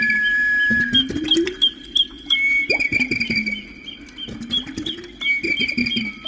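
Background track of high, repeated bird-like chirps and trills over held whistle-like tones, with low cooing slides rising and falling beneath them.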